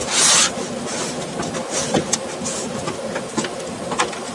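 Handling noise as a laptop's bottom cover is pressed back into place and a small screwdriver is set to its screws: a short scrape or rub about half a second in, a sharp knock about two seconds in, and a light click near the end.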